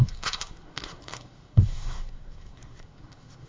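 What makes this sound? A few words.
card pack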